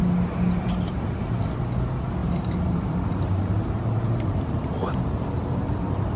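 A cricket chirping steadily, about five short high chirps a second, over a low steady hum.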